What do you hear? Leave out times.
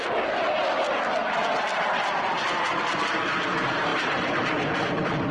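Dassault Rafale's twin M88 jet engines heard as it flies past overhead.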